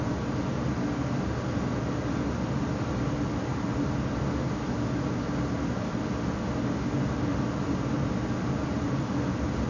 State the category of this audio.
Soundscapes > Indoors